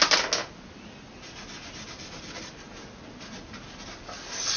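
Pencil scratching marks onto a wooden board: a quick run of short strokes at the start, then fainter strokes a couple of seconds in. A rising rustle comes in near the end.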